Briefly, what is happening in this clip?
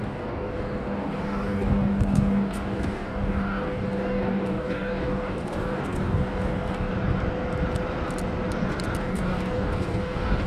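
A steady mechanical engine drone with a low hum.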